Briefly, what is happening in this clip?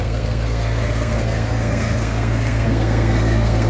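Tractor-driven Bir Singh & Sons multi-crop thresher running steadily while threshing groundnut plants: a continuous mechanical drone of the engine, threshing drum and fan.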